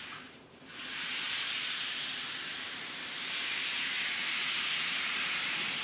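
HO scale model train running around the track, a steady hissing whir from its motor and wheels that starts about a second in.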